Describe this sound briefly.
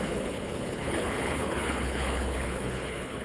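Wind rushing over the microphone and road rumble from a mountain bike ridden along a paved road shoulder.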